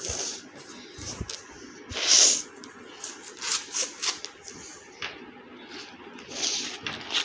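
Fresh corn husks being pulled and torn off the cobs by hand: a series of dry rustling rips, the loudest about two seconds in.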